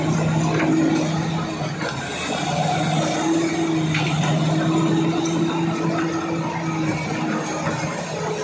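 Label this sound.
bulldozer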